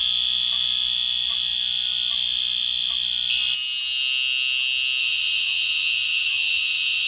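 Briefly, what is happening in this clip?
Handling clicks at a fire alarm pull station.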